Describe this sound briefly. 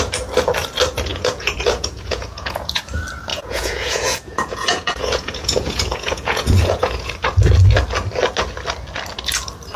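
A spoon and chopsticks scraping and clinking against a plate as spicy rice is mixed and scooped up, in quick repeated strokes, with a few dull thumps now and then.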